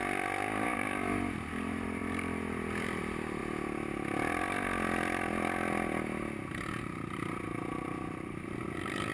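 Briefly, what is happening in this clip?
A quad (ATV) engine heard from on board while riding over sand dunes. It revs up and down again and again as the throttle is worked, over a steady rush of wind noise.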